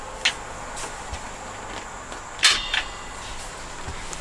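A few sharp clacks from the cushioned platform of a Kingstar Camino-88 truck camper's convertible couch-bunk knocking into place as it is folded and stowed. The loudest clack comes a little past halfway.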